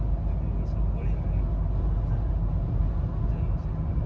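Steady low rumble of road and engine noise inside a car's cabin as it drives along a freeway.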